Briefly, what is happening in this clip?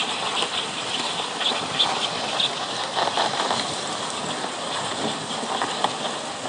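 A dogsled on the move, its runners hissing and scraping over packed snow in a steady rush.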